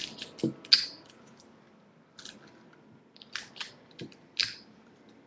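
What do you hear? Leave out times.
Paper and tape crinkling and crackling in short, irregular bursts as hands press tape onto a folded-paper model pistol.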